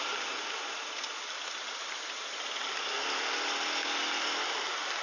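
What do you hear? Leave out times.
Bajaj Pulsar RS200 motorcycle's single-cylinder engine running while riding, under a steady hiss of rain and wind.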